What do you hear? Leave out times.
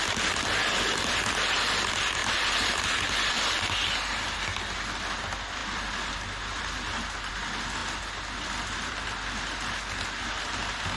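HO scale model train, an E5 series Shinkansen, running on Kato Unitrack viaduct track.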